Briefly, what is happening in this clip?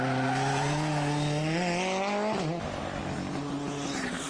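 Ford Fiesta R5 rally car's turbocharged four-cylinder engine revving hard as it passes at speed on a tarmac stage, its pitch climbing through each gear and dropping sharply at shifts and braking, over and over across several passes.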